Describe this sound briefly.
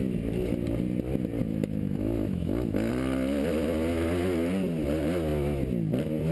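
Kawasaki motocross bike's engine revving up and dropping back over and over as the rider accelerates, shifts and slows through the track.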